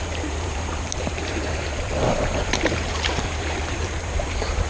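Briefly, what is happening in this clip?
Small creek running steadily over riffles.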